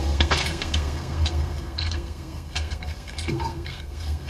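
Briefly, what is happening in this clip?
Hand tools clicking and rattling as a part of a homemade drill-powered lathe is unfastened and taken off.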